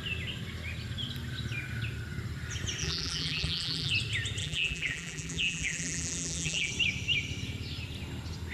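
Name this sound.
birds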